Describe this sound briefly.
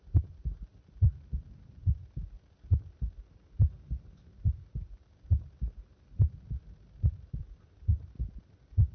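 A human heart beating at rest.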